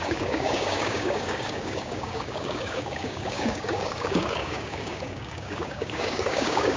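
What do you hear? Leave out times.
Small sea waves lapping and washing over shoreline rocks.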